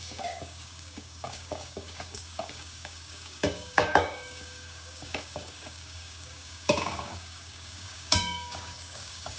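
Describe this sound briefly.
Raw rice frying in oil with onions and whole spices in a non-stick wok, sizzling softly while a spatula stirs and scrapes it, with scattered knocks of the spatula against the pan.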